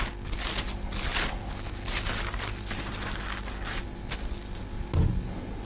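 Thin Bible pages rustling and crinkling as they are turned, in several faint bursts. A single sharp knock about five seconds in is the loudest sound.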